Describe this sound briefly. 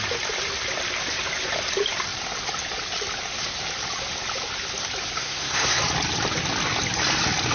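A small forest stream trickling steadily.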